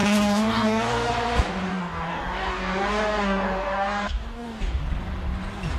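Toyota Yaris WRC rally car's turbocharged four-cylinder engine at high revs as the car passes and pulls away on a snowy road, its pitch rising and dipping with throttle and gear changes and slowly fading, with a short pop about one and a half seconds in. After an abrupt change about three and a half seconds in, the engine is heard fainter, growing louder near the end.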